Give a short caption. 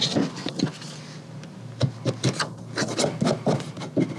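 A book page being folded over a thin metal ruler and creased with a bone folder.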